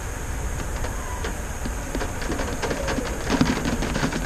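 Water drops pattering on the car, heard from inside the stationary car as a dense, irregular light ticking.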